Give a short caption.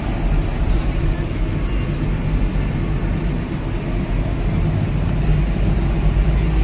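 Car driving along a wet road, heard from inside the cabin: a steady low rumble of engine and tyre noise.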